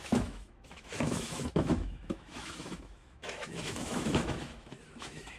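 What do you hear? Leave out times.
A delivery van's doors being worked and its load handled: irregular knocks, thuds and short rattles.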